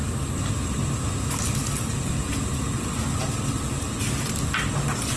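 Steady low room hum, with faint paper rustling as a picture book's page is turned, about four to five seconds in.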